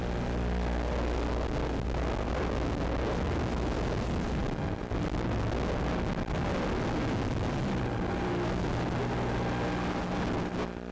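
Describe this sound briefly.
FPV racing quadcopter's motors and propellers buzzing loud and distorted, with gliding changes in pitch and a few brief drops in level as the throttle changes.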